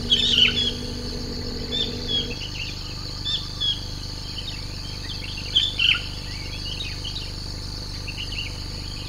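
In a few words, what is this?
birds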